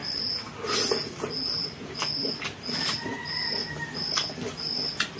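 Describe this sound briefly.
Close-up eating sounds: chewing and lip smacking, with fingers mixing rice and curry against steel plates. Behind them a cricket chirps in short, regular high chirps.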